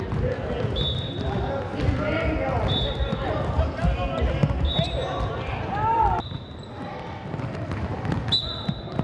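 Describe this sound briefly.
Gym floor activity.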